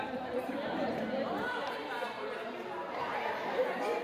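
Many girls talking at once: indistinct overlapping chatter filling a large gym hall.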